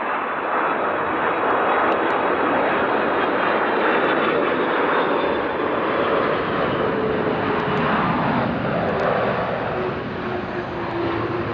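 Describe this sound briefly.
Boeing 747-400F's four jet engines running on a low landing approach: a loud roar with a whine that slowly falls in pitch as the jet passes.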